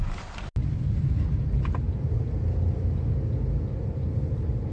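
Car on the move: a steady low rumble of engine and road noise, briefly cut off under a second in.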